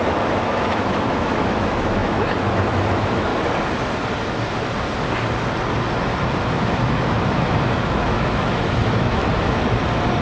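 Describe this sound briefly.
Automatic car wash machinery running, heard from inside the car's cabin.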